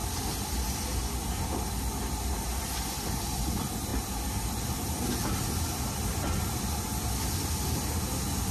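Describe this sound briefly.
Steam-hauled passenger train behind an LMS Black 5 locomotive running along the line.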